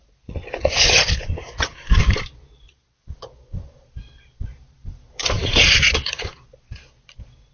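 Wooden board being handled against a wooden door frame: two stretches of scraping and rubbing, with a sharp knock of wood on wood about two seconds in.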